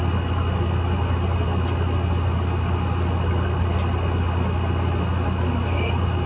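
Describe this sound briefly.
Steady low hum with a faint high whine above it, unchanging throughout, like background room machinery or electrical noise.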